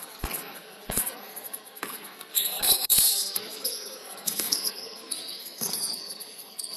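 A basketball bouncing on a court floor during play: a series of irregular thuds, some in quick pairs.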